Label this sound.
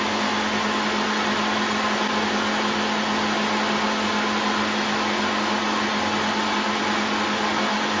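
fan motor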